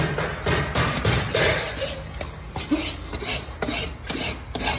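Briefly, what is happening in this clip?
Farrier's hoof rasp filing a horse's hoof wall.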